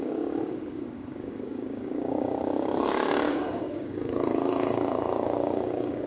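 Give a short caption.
City road traffic passing.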